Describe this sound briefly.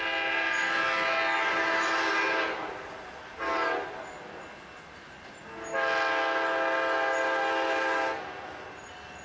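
Amtrak P42DC diesel locomotive sounding its horn.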